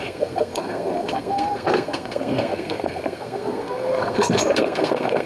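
Chickens clucking, with sharp metallic clicks and rattles from the wire rooster cage as its door is opened; the loudest click comes about two seconds in, and a cluster of them near the end.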